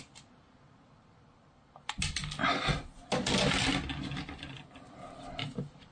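Sprue cutters snipping a plastic miniature part off its sprue, with sharp clicks and rustles of the plastic frame being handled. The clicks come in a cluster from about one and a half seconds in, loudest about halfway through, then die down to a few small clicks.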